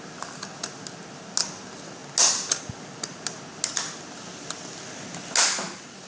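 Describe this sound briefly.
Sharp plastic clicks and snaps from a hard plastic waterproof phone case as its lid is pressed shut and latched.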